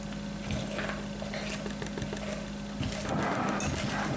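Spatula folding thick almond batter in a glass mixing bowl: faint soft taps and scrapes against the glass, a little louder for a moment near the end.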